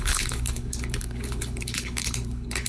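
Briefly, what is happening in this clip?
Foil wrapper of a 2021 Topps Opening Day baseball card pack crinkling and tearing as fingers pick at and pull open its sealed top.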